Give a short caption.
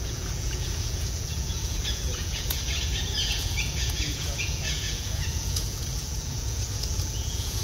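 Outdoor ambience: a steady high insect drone over a low rumble, with scattered rustles and light clicks as macaques move through leaf litter, and a few faint animal calls.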